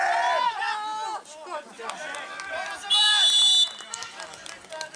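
Players shouting loudly on a football pitch, one long drawn-out yell at the start, then a short blast of the referee's whistle about three seconds in.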